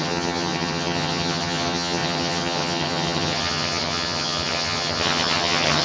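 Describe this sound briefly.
Waterfall: white water pouring down a rocky cascade, a steady rushing noise that gets louder in a few steps.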